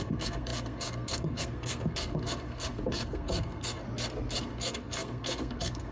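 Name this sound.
ratchet wrench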